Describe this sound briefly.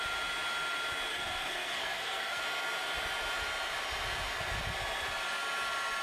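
Corded heat gun running steadily, a fan's whir with a thin, steady high whine, as it is held over a hardwood tabletop to soften and lift old paint.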